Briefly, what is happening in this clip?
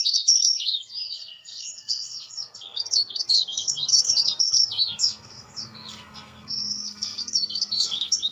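Cikrak daun (mountain leaf warbler) singing in its cage: loud, shrill, rapid high-pitched trilled phrases.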